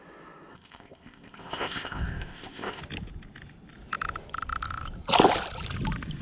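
Shallow water sloshing and splashing as a bream is lowered in by hand and released, with the loudest splash about two-thirds of the way through as the fish kicks free.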